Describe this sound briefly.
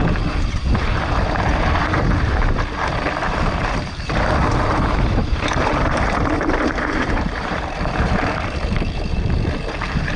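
Wind buffeting the microphone of a camera on a mountain bike descending a dirt singletrack, with the tyres rolling over the dirt and the bike rattling over bumps.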